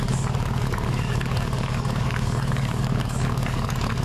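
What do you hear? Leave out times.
A portable fire pump's engine running steadily and loudly with an unchanging hum.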